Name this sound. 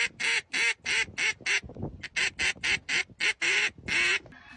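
duck call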